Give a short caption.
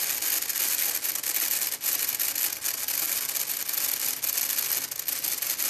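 Small DC motor salvaged from a CD reader spinning a plastic pinion and a larger plastic gear on a nail axle: a steady whirring rub that runs too fast for a turntable.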